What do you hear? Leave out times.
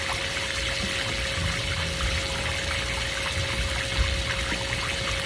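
Water from a swimming pool's fountain jet splashing steadily into the pool.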